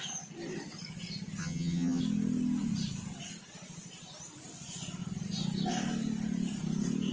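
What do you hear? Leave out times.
Domestic pigs grunting in their pens.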